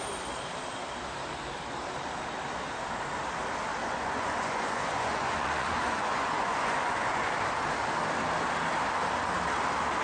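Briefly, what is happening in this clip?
City street traffic.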